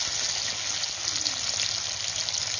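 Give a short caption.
Sliced onions and bay leaves frying in hot oil in a steel kadai: a steady sizzle, with the scrape and tap of a metal spatula stirring them.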